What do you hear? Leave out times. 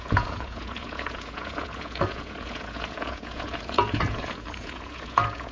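Wooden spatula stirring chicken pieces and moringa leaves in a stainless steel pot of simmering soup, with a steady low sizzle of the hot broth and a few sharp knocks of the spatula against the pot at irregular intervals.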